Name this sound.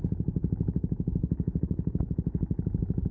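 motorcycle engine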